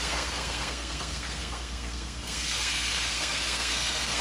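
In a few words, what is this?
frying oil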